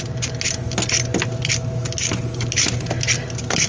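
Handheld potato peeler scraping strips of skin off a raw potato in quick, irregular strokes, about two or three a second.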